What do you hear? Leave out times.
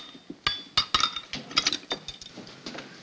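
Cutlery and plates clinking and knocking at a dinner table.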